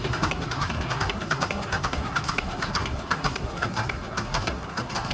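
1960s Armstrong Siddeley two-cylinder diesel engine being hand-cranked, turning over in an even rhythm of about four beats a second over a low rumble, not yet catching.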